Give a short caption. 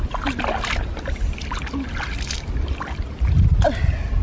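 Feet and hands working through shallow muddy water and soft mud: irregular sloshing, splashing and squelching at uneven intervals.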